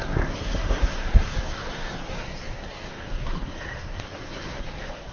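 Open shoreline ambience: wind buffeting the microphone and small waves lapping, under the low, steady drone of a passing longboat's engine.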